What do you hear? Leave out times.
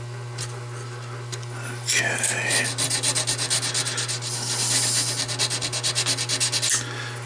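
Flat honing stone rubbed back and forth against a small steel part of an Uberti 1862 Police cap-and-ball revolver, to smooth it. The strokes come in several gritty bouts with pauses between, over a steady low hum.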